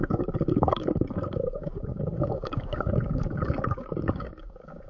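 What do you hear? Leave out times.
Water sloshing and gurgling around a camera held at and under the surface, heard muffled while it is submerged, coming and going in irregular surges.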